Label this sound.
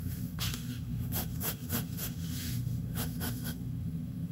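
pencil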